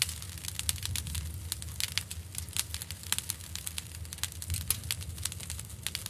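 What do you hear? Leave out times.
Charcoal embers crackling and popping under a wire grill grate: many irregular small pops over a steady low rumble.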